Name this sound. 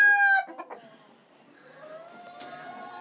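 chicken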